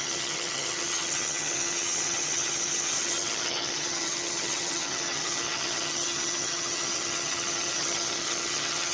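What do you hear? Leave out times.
Oxy-fuel gas cutting torch hissing steadily as it cuts holes through a thick steel plate.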